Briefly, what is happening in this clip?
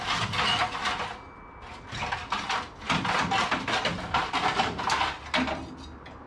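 Clanks and scraping of a steel replacement floor pan being shifted and lined up on a car body, in two bouts of rapid knocks.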